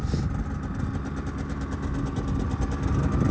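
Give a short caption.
Turbocharged Polaris 650 Patriot Boost two-stroke snowmobile engine on its first run, blipped again and again.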